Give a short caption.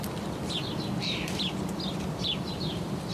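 Small birds chirping over and over, with an even outdoor background noise.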